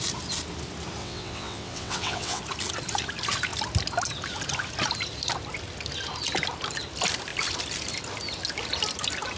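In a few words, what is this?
grater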